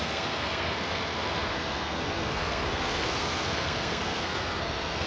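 A steady, loud rushing noise with a low rumble underneath.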